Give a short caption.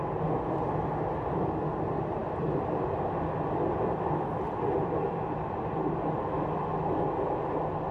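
Jakarta MRT train running, heard from inside the passenger car: a steady rumble of wheels on rail with a constant low hum.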